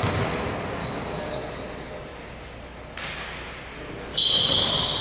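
Basketball bouncing on a gym floor and sneakers squeaking on the hardwood during play, with a loud burst of squeaks near the end.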